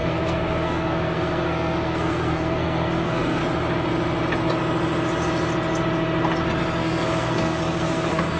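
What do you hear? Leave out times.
Backhoe loader's diesel engine running steadily under load while the rear bucket digs soil, with a steady whine above the engine's drone.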